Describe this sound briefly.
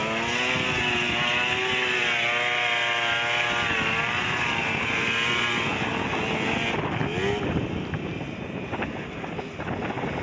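Small moped-scooter engines running.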